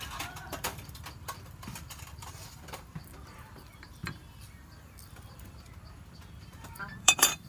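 Metal tongs scraping and clicking against a metal pot as noodles and eel soup are lifted out and served onto a ceramic plate, with two sharp ringing clinks near the end.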